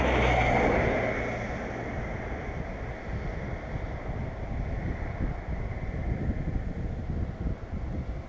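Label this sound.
vehicle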